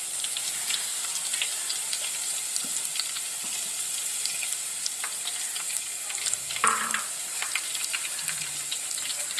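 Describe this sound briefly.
Crushed garlic and bay leaves sizzling in hot oil in a metal pot, stirred with a steel spoon that clicks and scrapes against the pot.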